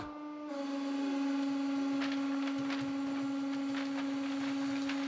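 Hydraulic press running with a steady hum while its ram crushes a black rubbery object under about 11 to 12 tonnes of load. A brief squeal sounds near the start, and faint cracks follow as the object gives way.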